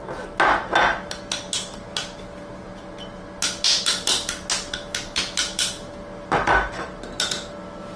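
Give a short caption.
Ceramic gratin dishes clinking and knocking on a stainless steel counter and against each other as they are handled and coated with granulated sugar.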